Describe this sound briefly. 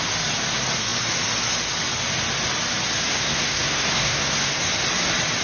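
Spray gun of a metal sealant cartridge spray system hissing steadily as it sprays coating onto steel, with a low hum underneath.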